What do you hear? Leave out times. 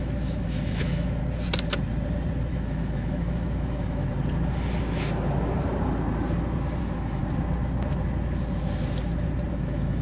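Vauxhall Zafira's 1.7 diesel engine running steadily, heard from inside the cabin, with a few light clicks now and then.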